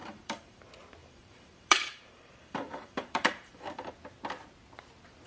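Screwdriver working the case screws of a dot-matrix printer: scattered clicks and knocks of the tool against the plastic case, with one loud sharp knock about one and a half seconds in and a quick run of clicks after it.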